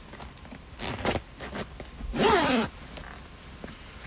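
Metal zipper of a leather shearling vest being zipped up: soft rustling of the garment, then one loud zip about two and a half seconds in.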